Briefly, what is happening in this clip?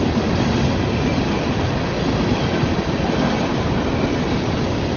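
Loaded coal cars of a long freight train rolling past close by: a steady, loud rumble and clatter of steel wheels over the rail joints, with a faint, steady high-pitched ring running beneath it.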